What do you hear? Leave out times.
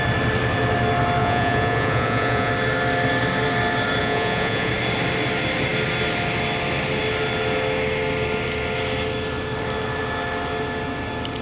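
SRT QSY diesel-electric locomotive idling while standing at the platform: a steady engine hum under a constant whine.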